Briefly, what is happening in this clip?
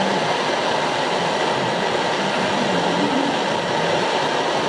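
Handheld gas blowtorch burning with a steady hiss while its flame heats a small piece of steel to cherry red.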